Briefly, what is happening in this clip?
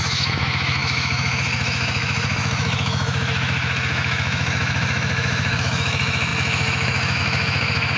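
Two-wheel power tiller's single-cylinder diesel engine running steadily under load as it drives a rotary tiller through the soil, growing slightly louder as the machine approaches.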